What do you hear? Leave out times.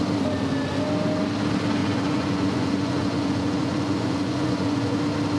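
Radio-controlled scale model excavator working: a steady mechanical hum from its drive, with higher whines coming and going several times as the boom and bucket move.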